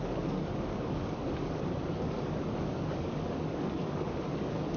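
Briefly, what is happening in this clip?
A steady rushing noise, like rain.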